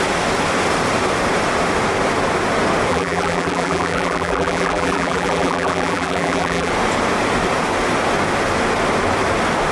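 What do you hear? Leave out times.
Steady rush of strong wind and heavy rain from an approaching tornado, the storm noise building shortly before the tornado hits.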